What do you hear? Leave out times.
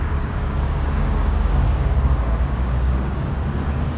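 Steady low rumble of a running engine, rising and falling slightly in loudness.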